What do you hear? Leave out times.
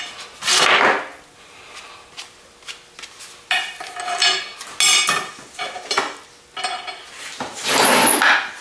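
Small steel washers, a nut and steel pliers clinking and scraping on a steel bench plate as they are handled: several sharp metallic clinks with a short ring, mixed with softer scraping and rustling.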